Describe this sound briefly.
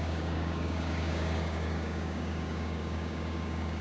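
A towable wood chipper's diesel engine running at a steady speed.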